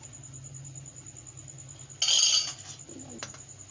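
A metal spoon scraping and clattering against a nonstick pan in one short burst about two seconds in, followed by a brief low sound that falls in pitch.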